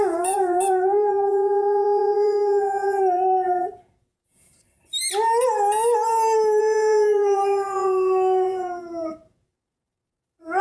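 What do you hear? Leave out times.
A 10-month-old Airedale Terrier howling.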